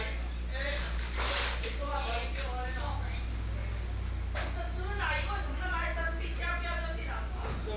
中福里, Guanshan Township - Vegetable wholesale shop
in the Vegetable wholesale shop, small Town